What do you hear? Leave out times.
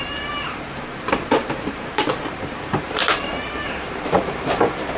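Clear plastic blister tray and cardboard packaging being handled and slid out of a box, with a run of irregular clicks and crackles of the plastic.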